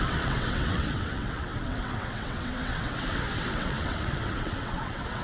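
Steady seaside ambience: sea surf washing, with wind rumbling on the microphone.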